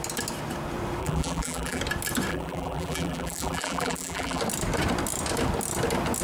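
A 5/16-inch ratcheting box-end wrench clicking in quick, repeated runs of clicks as it is worked on a bolt to loosen it.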